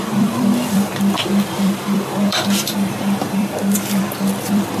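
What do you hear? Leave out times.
Cooked green bananas being peeled by hand over a stainless steel plate, with a few sharp clinks as the fruit and fingers knock the plate.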